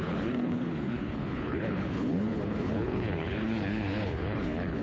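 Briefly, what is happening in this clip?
Motocross bike engines revving up and down, heard from an onboard camera.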